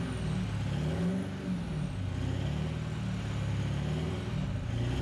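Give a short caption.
Toyota Land Cruiser VDJ200's twin-turbo V8 diesel running through a Manta twin 3-inch into single 4-inch exhaust, revved again and again in short blips.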